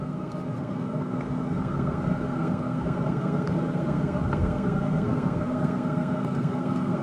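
Steady whirring hum of a running Pit Boss Lexington pellet grill's fan, with a few light clicks scattered through it.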